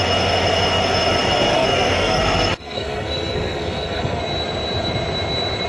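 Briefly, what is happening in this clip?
Steady loud drone of diesel locomotive engines running in a loco shed.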